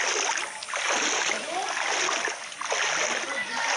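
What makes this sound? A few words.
wading footsteps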